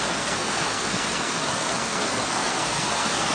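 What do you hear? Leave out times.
Floodwater of the Indus River rushing and spilling over a low stone wall and embankment in a steady, unbroken wash.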